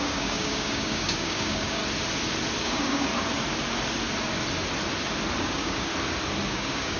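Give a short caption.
Steady, loud hiss of a machining factory floor, with machinery running and a few faint clicks.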